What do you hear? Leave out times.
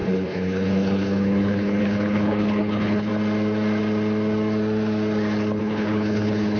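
Small off-road vehicle engine running hard at a steady high speed close by.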